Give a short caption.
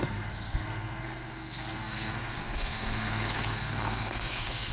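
Hay being rammed down into a wheelie-bin hand baler with a wooden block.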